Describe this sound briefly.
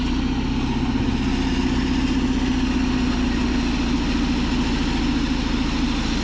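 CAT D11 bulldozer's diesel engine running steadily and loudly under load as the blade pushes a pile of clay and rock.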